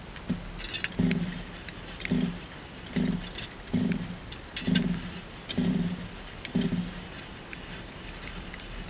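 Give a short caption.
Hand ice auger being cranked down into lake ice: faint crackling and scraping of the blades cutting ice.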